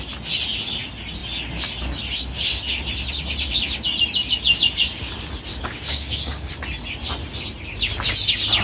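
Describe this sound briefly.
Small birds chirping and twittering, with many quick runs of short high notes, over a low background rumble.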